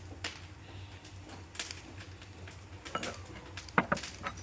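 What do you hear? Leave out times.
Metal spoon stirring in a small clay bowl, clinking rapidly against its sides.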